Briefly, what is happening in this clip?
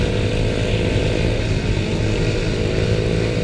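Small pit bike engines running, their notes drifting up and down.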